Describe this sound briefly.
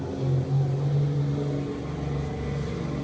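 Pro Farm class pulling tractor's turbocharged diesel engine running hard at full throttle as it drags a weight-transfer sled down the track.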